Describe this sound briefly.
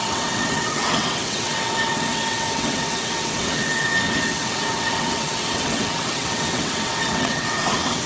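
Kongsberg XP cutting table's milling spindle running at 55,000 rpm, routing 1-inch Gator foam board at 500 inches per minute: a steady high whine over a broad hiss.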